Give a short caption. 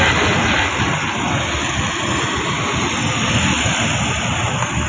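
Steady machinery noise of a building site.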